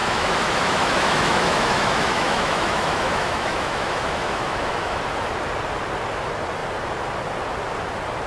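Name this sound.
wind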